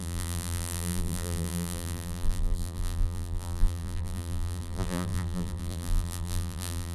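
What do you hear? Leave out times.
Driving in heavy rain, heard from inside a car: a steady low rumble of engine and road noise under the hiss of wet tyres and rain on the car.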